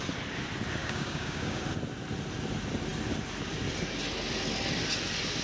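Wind buffeting the microphone over the steady noise of a vehicle moving along a road.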